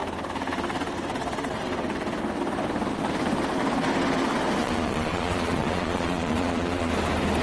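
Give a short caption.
MH-60 Seahawk helicopter hovering close by.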